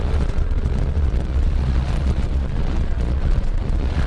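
Steady rush of wind buffeting the microphone of a motorcycle riding at about 76 km/h, with the engine's hum running underneath.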